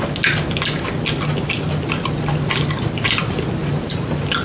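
Close-up wet chewing of saucy boiled crawfish: irregular smacking, squelching mouth clicks, two or three a second, over a faint steady low hum.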